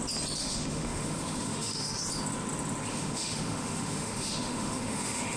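Daikin mini-split outdoor condensing unit (R410A) running. Its compressor and fan make a steady low hum with a faint, thin whine, beginning abruptly a moment in. Short high chirps come and go over it.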